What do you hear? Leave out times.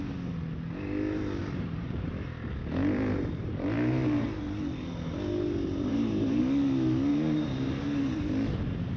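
KTM EXC-F 350's single-cylinder four-stroke engine being ridden hard, revving up and dropping back again and again.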